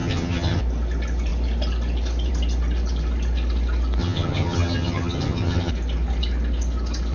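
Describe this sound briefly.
Water dripping and trickling in a small turtle tank, heard as scattered little ticks over a steady low hum.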